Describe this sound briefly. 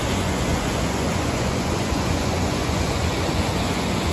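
Waterfall plunging into a rocky pool and the river rushing below it: a steady, loud rush of falling water that never lets up.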